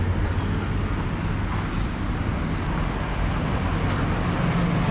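Steady city street traffic noise, a rumble of passing cars and motorbikes, with one vehicle's engine hum growing louder near the end.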